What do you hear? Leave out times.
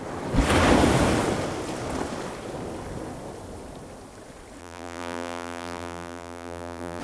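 Small sea waves breaking on a beach and washing back.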